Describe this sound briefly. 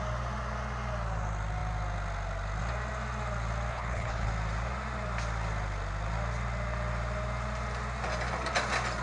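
Hitachi crawler excavator's diesel engine running steadily under working load, its note dipping and recovering as the arm moves.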